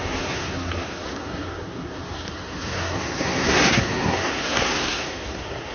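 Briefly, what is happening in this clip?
Lake Erie waves washing and splashing against a concrete breakwall, in a steady wash of surf noise.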